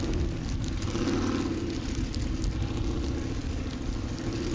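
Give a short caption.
Unlimited-class Formula Offroad buggy's engine revving hard, its pitch rising and falling again and again as the throttle is pumped while the tyres spin for grip on a steep, wet gravel climb.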